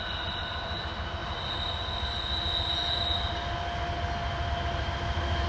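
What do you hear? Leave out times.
Air horn of BNSF diesel freight locomotives sounding two long blasts.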